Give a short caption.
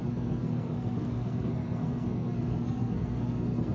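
Seoul Subway Line 1 express train running at speed, heard from on board: a steady rumble of wheels on rail under a constant low hum.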